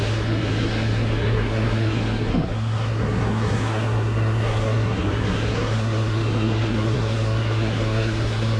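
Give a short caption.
Motorboat underway at speed: its engine gives a steady low drone under the rush of spray off the hull and wind buffeting the microphone.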